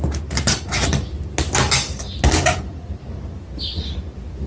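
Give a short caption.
Ballpoint pen scribbling on an inflated rubber balloon.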